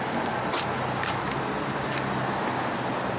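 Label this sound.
car engine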